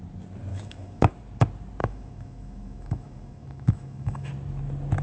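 Light taps of a finger or stylus on a tablet's touchscreen, about seven scattered clicks while drawing and zooming. A low hum builds up in the last couple of seconds.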